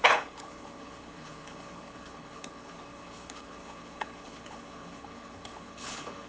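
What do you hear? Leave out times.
Hand tools and plastic generator panel parts being handled.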